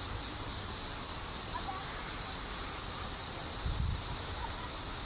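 Steady, high-pitched chorus of insects chirring without a break.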